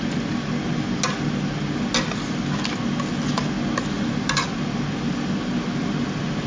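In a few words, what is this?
ladle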